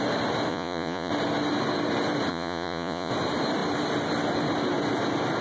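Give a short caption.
Steady, loud drone of boiler-room machinery: boilers, a chiller and circulating pumps running together.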